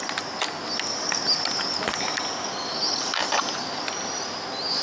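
A high-pitched, wavering chirring from outdoors, broken by a string of irregular sharp clicks.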